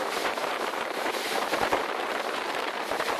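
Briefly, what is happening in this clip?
Jet ski under way on open water: a steady rushing, crackling noise of wind buffeting the microphone over the craft's engine and water spray.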